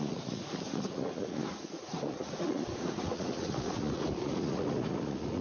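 Snowboard sliding and scraping over snow, a steady rough rumble that grows louder about halfway through.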